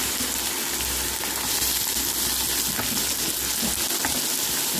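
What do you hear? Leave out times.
Chopped onion frying in hot coconut oil in a non-stick pan: a steady sizzle, with a few faint ticks as more pieces are dropped in by hand.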